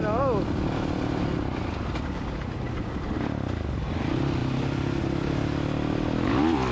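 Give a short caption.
Dirt bike engine running while riding, its pitch rising and falling repeatedly with the throttle.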